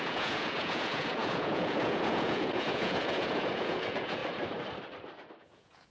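Steam locomotive hauling a train, its exhaust chuffing over a dense mechanical noise, fading away about four and a half to five and a half seconds in. After that a clock ticks faintly.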